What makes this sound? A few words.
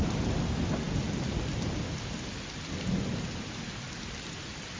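thunder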